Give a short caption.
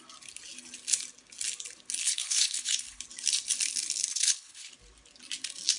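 Fresh spring onions being cut in the hand with a knife: a run of irregular short crackles and tearing snaps as the blade goes through the stalks.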